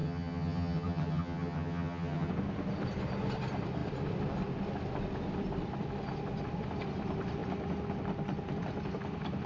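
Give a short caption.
Two Kobelco crawler excavators travelling under their own power, their diesel engines running steadily while the steel tracks clatter continuously, with a faint wavering whine over the top.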